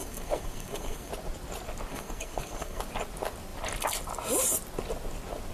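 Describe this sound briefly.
Close-miked chewing of japchae, glass noodles with vegetables, with wet mouth sounds and a few louder noodle slurps.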